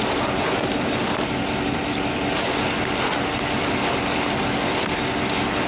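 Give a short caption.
A vehicle engine idling steadily, with scattered sharp clicks and knocks over it.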